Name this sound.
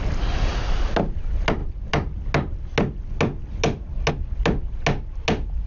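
hammer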